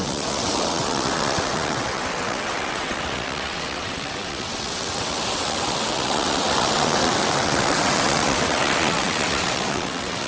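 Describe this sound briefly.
Ocean surf breaking on a sandy beach: a steady rush that swells and eases as each set of waves comes in.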